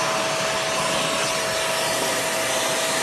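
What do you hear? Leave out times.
Corded stick vacuum running with a steady high motor whine.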